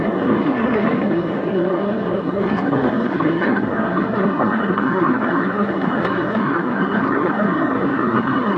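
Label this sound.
drill press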